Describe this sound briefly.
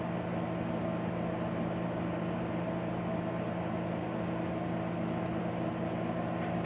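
Steady room hum of a running fan or appliance, with several fixed hum tones. A handful of light clicks and rustles come in the latter part.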